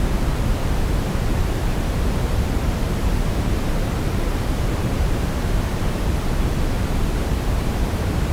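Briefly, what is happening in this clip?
Brown noise: a steady, unchanging hiss weighted heavily toward the low end, so it sounds deep and muffled rather than bright.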